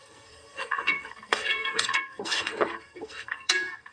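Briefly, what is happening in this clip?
Metal ladle stirring peas and masala in a pressure cooker.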